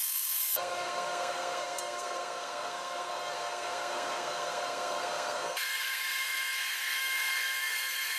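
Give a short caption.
A Shopsmith-type multi-tool running its scroll saw (jigsaw) attachment to cut out templates: a steady motor whine with several held tones.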